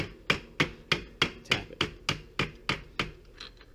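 A leather mallet tapping lightly and steadily on a crank arm puller tool, about three taps a second, to work a crank arm stuck by friction off the bottom bracket spindle. The taps stop a little before the end.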